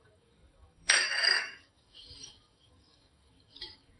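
Water poured from a steel bowl onto moong dal in a steel bowl to wash it, one splashing pour about a second in lasting under a second. Fainter swishing and clinks follow as the dal is stirred by hand in the water.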